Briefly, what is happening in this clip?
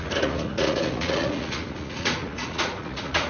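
Freight wagons loaded with tank containers rolling slowly past.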